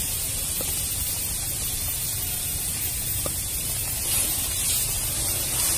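Steady hiss of shallow stream water running over a small riffle, with a couple of faint light ticks.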